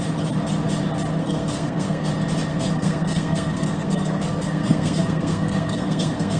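Steady low hum of an idling diesel locomotive engine.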